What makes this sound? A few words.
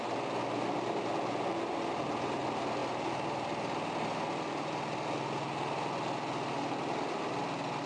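sewing machine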